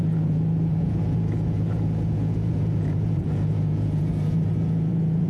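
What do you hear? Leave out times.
Vintage racing car's engine running at speed, heard from the cockpit.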